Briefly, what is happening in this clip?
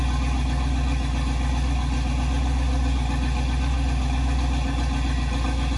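Chevrolet 350 small-block V8 idling steadily, heard from behind the truck on what is plausibly its first run after the transmission and transfer case went in.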